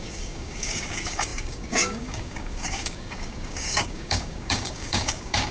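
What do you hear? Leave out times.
Irregular sharp clicks and taps of hard objects. A few faint ones come first.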